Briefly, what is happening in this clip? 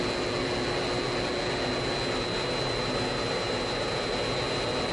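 Steady machinery noise from vacuum-system equipment, with a constant high whine and a lower hum, unchanging and with no clicks or valve strokes.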